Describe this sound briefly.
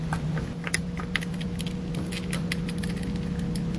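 Light metallic clicks and taps of a hand tool and parts as the front sprocket area and its cover are refitted on a Yamaha TT-R110 dirt bike.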